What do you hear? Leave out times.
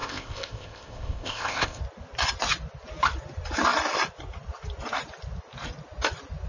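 A vegetable salad in a creamy yogurt and mayonnaise dressing being mixed by hand in a steel bowl: irregular scrapes and wet stirring sounds against the metal.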